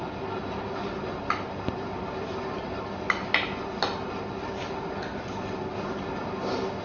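Metal spoon and fork clinking and scraping against ceramic plates of macaroni, with a few sharp clinks standing out around the middle, over a steady background hum.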